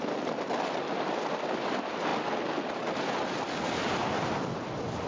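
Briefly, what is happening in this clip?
Wind buffeting the microphone.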